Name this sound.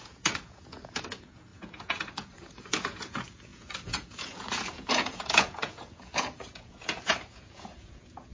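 plastic grille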